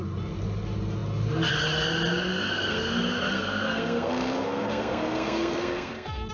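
Drag-racing cars launching down the strip: engines holding a steady low note, then revving up about one and a half seconds in and climbing steadily in pitch as they accelerate away. A high tire squeal rides over the first couple of seconds of the launch.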